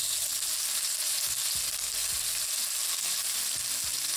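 Seasoned lamb chops sizzling in hot oil in a nonstick frying pan as they are turned over with tongs, with one sharp click about two seconds in.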